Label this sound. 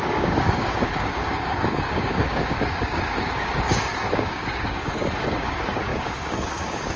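semi truck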